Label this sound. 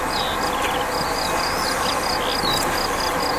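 chirping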